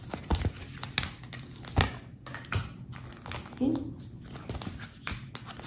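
A stack of round oracle cards shuffled and handled by hand: a run of irregular light clicks and taps as the card edges slide and knock together.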